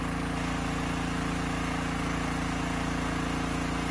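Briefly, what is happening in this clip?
Champion 100520 open-frame inverter generator's 420cc single-cylinder engine running steadily at about 3,400 rpm.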